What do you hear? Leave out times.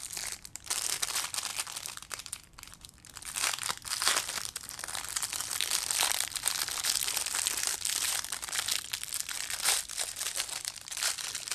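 Thin clear plastic pen bags crinkling and crackling as hands handle them, on and off with short pauses.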